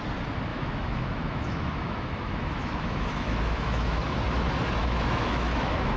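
Street ambience with a car driving past: its tyre and engine noise swells from about three seconds in. Faint high chirps repeat every second or so.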